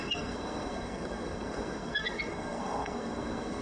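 Black-capped capuchin monkey giving short, high-pitched chirps in two brief clusters, a few quick chirps right at the start and another few about two seconds in.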